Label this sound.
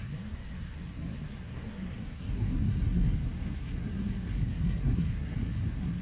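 air conditioner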